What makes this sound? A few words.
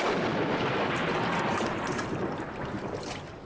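thunder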